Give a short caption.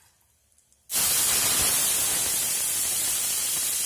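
Boiled, still-wet bottle gourd and moong dal hitting hot mustard oil with a cumin and dried-red-chilli tempering in a kadai.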